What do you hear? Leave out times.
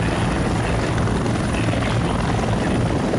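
CH-146 Griffon (Bell 412) rescue helicopter running on the ground with its main rotor turning.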